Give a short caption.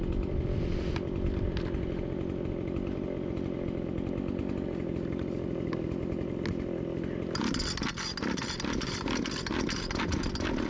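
ATV engine running as it is ridden, its speed rising and falling with the throttle.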